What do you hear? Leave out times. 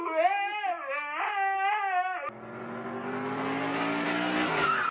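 Red-and-white husky-type dog howling in three long, wavering phrases that slide up and down in pitch.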